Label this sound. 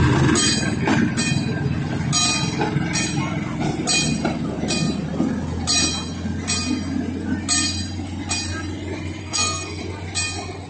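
crossing bell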